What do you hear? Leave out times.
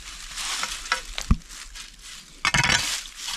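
Footsteps crunching and rustling through dry leaf litter and undergrowth in irregular bursts, with a few sharp snaps.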